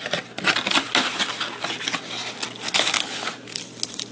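Foil trading-card packs crinkling and rustling as a stack of them is pulled from the box and handled, with irregular crackles and sharp clicks, the loudest about a second in and again near three seconds.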